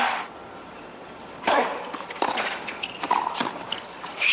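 Crowd applause dying away, then a tennis rally on a hard court: a series of sharp racket-on-ball hits and ball bounces, several in quick succession, over a quiet crowd.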